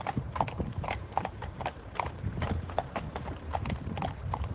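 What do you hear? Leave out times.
Hooves of the horses pulling a horse-drawn hearse, clip-clopping in a steady walking rhythm on a paved road.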